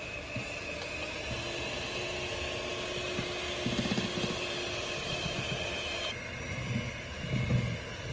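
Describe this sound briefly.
A small electric motor running with a steady whine, with irregular knocks and clatters over it.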